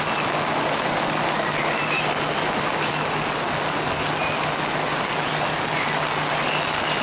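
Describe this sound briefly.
Steady rain falling, an even hiss.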